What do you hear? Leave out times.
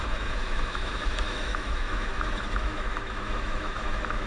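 Snowmobile riding at speed, its engine and track running steadily under heavy wind buffeting on the camera microphone, with many small irregular ticks throughout.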